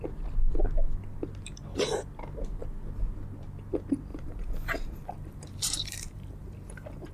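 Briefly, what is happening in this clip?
A person chewing and biting into seafood boil close to the microphone: irregular short wet clicks and smacks.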